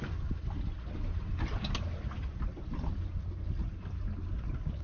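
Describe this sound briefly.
Steady low rumble of an offshore fishing boat at sea, with wind noise on the microphone and a few faint knocks.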